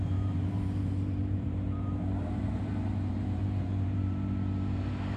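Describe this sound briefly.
Street traffic at an intersection: a steady low motor hum with cars driving through.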